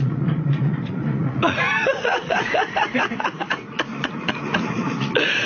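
Snickering and chuckling laughter over a steady rattling clatter of quick clicks.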